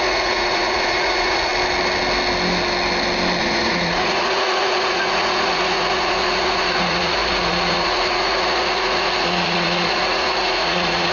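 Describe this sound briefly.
Electric hand drill serving as the spindle of a homemade milling machine.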